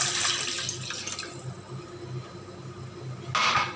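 Milk poured from a glass into a stainless steel saucepan: a splashing pour that fades out over the first second and a half. A short, sharp knock comes near the end.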